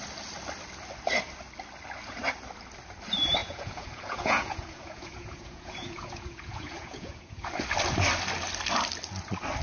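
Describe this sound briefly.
An American Staffordshire terrier swimming in a shallow river: water splashing and sloshing around it, mixed with the dog's own noises.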